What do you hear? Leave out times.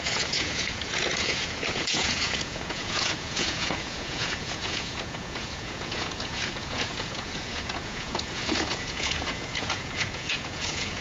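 Bird feed being handled and scattered, heard as bursts of crackly rustling and pattering.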